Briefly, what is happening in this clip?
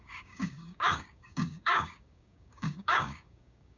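A Maltese barking in short, sharp barks, singly and in quick runs of two or three, about ten in all.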